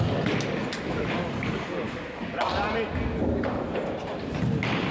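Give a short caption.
Nine-pin bowling balls thudding onto the lanes and knocking down pins, several sharp knocks, over constant chatter of voices.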